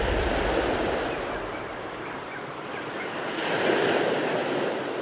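Ocean surf washing onto a beach, a steady rush that swells again about three and a half seconds in.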